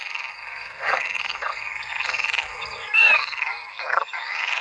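Chorus of many frogs calling over one another at night, a dense steady mass of croaks with single louder calls standing out, one about three seconds in. It is the spring breeding chorus of the pond frogs.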